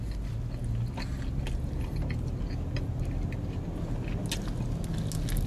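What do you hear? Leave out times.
A man chewing mouthfuls of pizza close to the microphone: irregular small wet clicks and crunches throughout.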